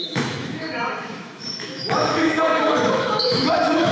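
Basketball game sounds in a gym: a ball bouncing on the hardwood floor, short high sneaker squeaks, and players' and spectators' voices, all echoing in the hall.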